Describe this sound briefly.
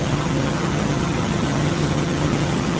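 Steady rush of wind noise inside a glider's cockpit, unbroken and even throughout.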